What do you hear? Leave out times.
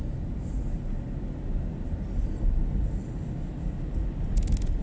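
Car engine and road rumble heard from inside the cabin as the car pulls away and drives through city streets.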